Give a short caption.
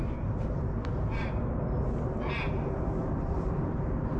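Steady low outdoor city rumble.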